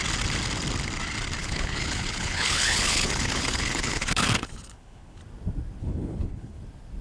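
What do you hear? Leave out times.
Small electric drive motor of a Mini Rock Climber RC truck whining as it drives over tarmac, over a rough rumble from the ground.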